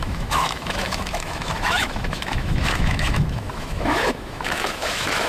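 A zipper being pulled in several short runs, with rustling of bags and gear, as a backpack is packed.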